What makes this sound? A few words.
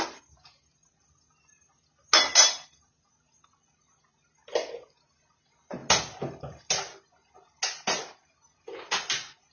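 spatula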